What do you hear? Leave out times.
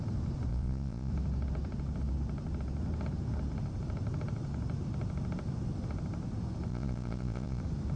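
Steady rumble of an ETR470 Pendolino electric train running at speed, heard from inside the passenger car.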